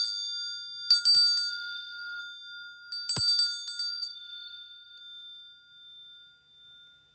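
Altar bells rung at the elevation of the host during the consecration: three short shakes, each a quick cluster of strikes. Their high, clear tones ring on and slowly fade after the third shake.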